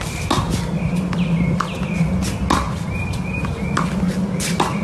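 Tennis ball struck back and forth with rackets in a rally: three sharp hits about two seconds apart, with fainter clicks between.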